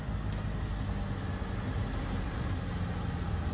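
A vehicle's engine and road noise while driving, a steady low drone.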